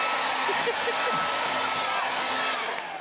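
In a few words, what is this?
leaf blower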